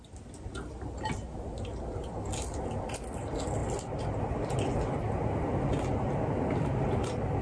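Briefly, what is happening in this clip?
Close-up chewing and mouth sounds of someone eating crispy roast chicken and its small bones: wet smacking with scattered sharp crunchy clicks.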